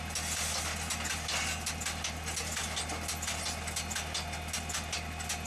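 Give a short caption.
Ferrari Futura Twin self-propelled automated transplanter running at a steady low engine hum.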